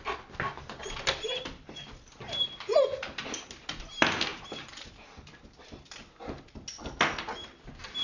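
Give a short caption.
Over-excited dog whining at a door in short whimpers that rise and fall, eager to go out. Many clicks and knocks sound around it, a few sharp knocks louder than the rest.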